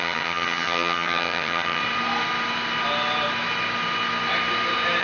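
Steady machinery drone with several constant pitched tones, unchanging throughout, with faint voices in the background.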